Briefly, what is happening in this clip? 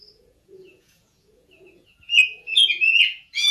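Oriental magpie-robin (kacer) calling.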